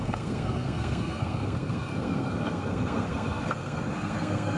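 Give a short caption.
Light dump truck's engine running steadily as its hydraulic hoist raises the bed and tips out a load of soil.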